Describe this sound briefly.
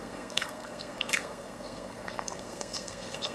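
Close-miked chewing of fried dough.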